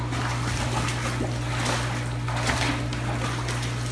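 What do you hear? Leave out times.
Water splashing and sloshing as a border collie paddles up to a pool ramp and climbs out.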